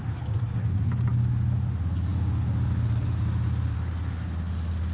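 A motor running with a steady, low hum.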